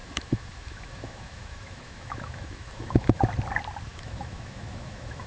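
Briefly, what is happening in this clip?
Muffled underwater sound through a point-and-shoot camera sealed in a plastic underwater bag: a steady low rumble of moving water with frequent sharp clicks and knocks.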